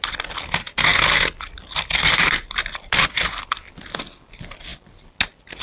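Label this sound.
soap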